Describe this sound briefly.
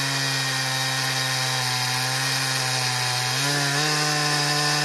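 Echo CS-590 TimberWolf two-stroke chainsaw running under load while its 24-inch bar cuts through a large poplar log.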